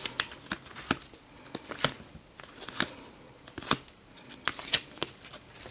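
Stiff, glossy trading cards being leafed through by hand, giving irregular light clicks and snaps as each card slides off and flicks past the next.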